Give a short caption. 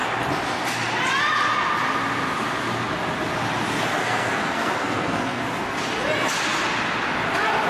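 Ice hockey game sounds in a rink: spectators and players calling out.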